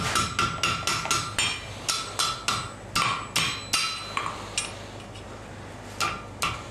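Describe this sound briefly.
Hand hammer striking a red-hot rod as it is curled into a ring over a pointed horn stake (bick) on the anvil.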